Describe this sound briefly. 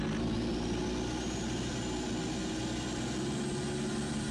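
Toyota Innova's 1KD four-cylinder turbodiesel under hard acceleration, with a loud, high turbo whistle.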